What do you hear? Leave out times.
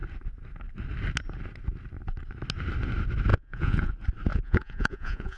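Handling noise close to the microphone: rustling and many sharp knocks and clicks over a low rumble, with wind on the microphone.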